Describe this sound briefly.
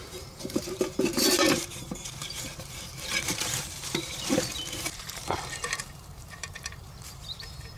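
Stainless steel storm kettle.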